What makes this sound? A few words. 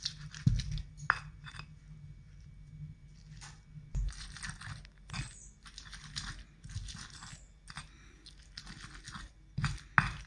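mortar and pestle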